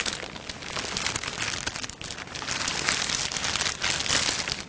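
Clear plastic bag crinkling and rustling as hands unwrap it, in a few loud bursts (at the start, around three seconds in and just after four seconds) before it settles to a quieter rustle near the end.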